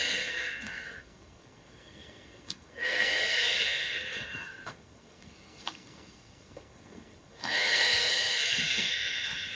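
A woman's long, audible yoga breaths, three of them about four seconds apart, each a steady breathy hiss that fades away, taken while she holds a head-down inversion.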